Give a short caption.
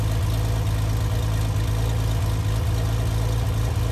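Ed Pink-built 4.0-litre air-cooled flat-six of a Singer-reimagined Porsche 964 with individual throttle bodies starting up.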